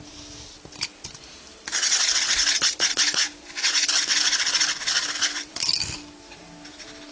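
Pencil shading back and forth on sketchbook paper in rapid scratchy strokes, in two stretches, the first starting about one and a half seconds in and lasting about a second and a half, the second lasting about two and a half seconds.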